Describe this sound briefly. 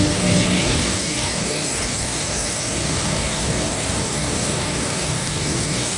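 Machinery of a Banbury mixer and extruder pelletizing line running steadily.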